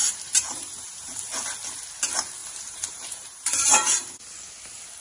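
Chopped garlic, herbs and chilli flakes sizzling in hot oil in an iron kadhai, with a spatula scraping the pan in repeated stirring strokes. The longest and loudest scrape comes about three and a half seconds in.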